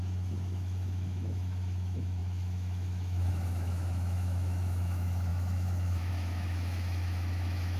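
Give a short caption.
Combine harvester running while cutting wheat.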